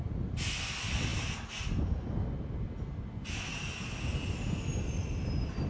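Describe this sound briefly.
Kintetsu limited express train standing at the platform with a steady low rumble.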